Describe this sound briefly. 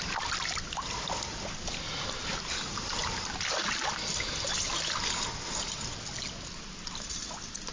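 Water splashing and sloshing in several bursts, with small clicks and rustles between.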